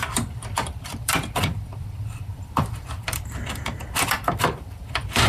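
Clicks and taps of a PCI graphics card and its metal bracket being handled and fitted into a Power Mac G3's expansion slot, with one sharper knock about five seconds in.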